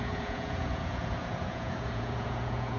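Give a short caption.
1951 Mercedes-Benz 300 'Adenauer' sedan's straight-six engine idling steadily.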